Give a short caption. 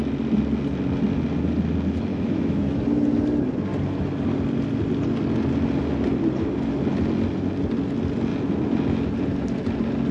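Sea-Doo GTX 170 personal watercraft's three-cylinder Rotax engine running steadily at slow, no-wake speed: an even, low drone.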